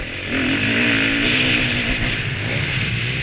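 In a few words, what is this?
dirt bike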